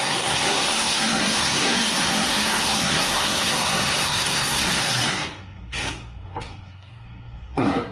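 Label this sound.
impact wrench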